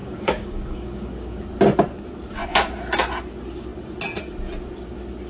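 A metal spoon and a ceramic mug clinking and knocking against each other and the countertop as they are handled: about five sharp clinks. The loudest is a double knock about one and a half seconds in, and a later clink rings briefly.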